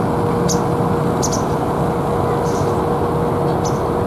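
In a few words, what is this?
bird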